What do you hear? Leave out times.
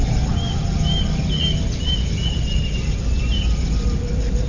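Outdoor ambience of birds and insects: a bird repeats short hooked chirps in runs of several notes, over a steady high insect whine and a low rumble of background noise.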